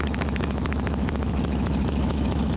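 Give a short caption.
Harley-Davidson V-twin motorcycle engine running steadily through its chrome exhaust, a deep, even rumble of rapid firing pulses. This is the exhaust note the maker designed to sound like horse hoofbeats.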